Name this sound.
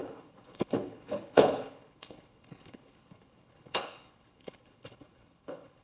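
metal parts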